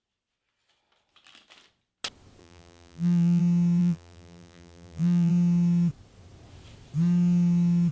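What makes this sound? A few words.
mobile phone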